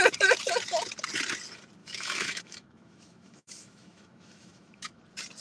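Brief voice sounds, then a short crunchy rustle and a few light clicks near the end, the sound of eating and handling takeout food.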